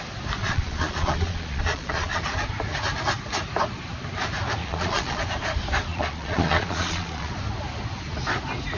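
Sharpie marker writing on a plastic gallon water jug: a faint run of short, quick strokes that stop and start.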